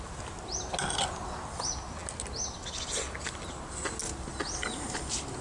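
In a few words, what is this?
bread tearing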